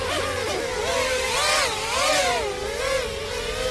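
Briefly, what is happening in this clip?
Mini X8 multirotor's eight small brushless motors (DYS 1306, 3100kV) and propellers whining in flight.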